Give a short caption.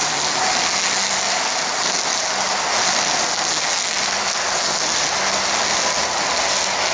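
EGO Power+ cordless brush cutter running steadily, its spinning head cutting through tall grass with a continuous hiss and a faint motor whine.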